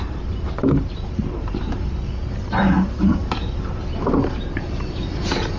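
Chickens clucking and calling a few times in short bursts over a steady low hum, with light clicks of multimeter probes being handled.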